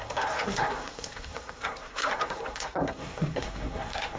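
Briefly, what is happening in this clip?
Wooden-handled hand roller working foil-faced butyl sound deadener into the ribs of a Toyota LandCruiser 79 Series steel roof.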